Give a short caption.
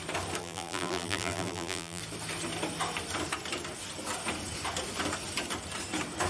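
Automatic assembly machine running, its pneumatic cylinders and grippers clacking over and over in a dense, irregular clatter.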